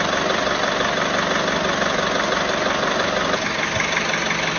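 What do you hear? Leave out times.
Mercedes W210 E220 CDI's four-cylinder common-rail diesel idling steadily.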